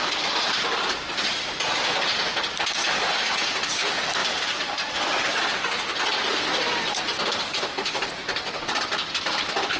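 Onboard noise of a bobsled roller coaster car climbing its lift hill: an irregular rattling of the car and track with a steady rushing hiss.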